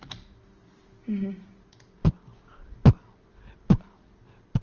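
Computer mouse clicking: a handful of sharp single clicks, roughly a second apart. A short sound from a voice comes about a second in.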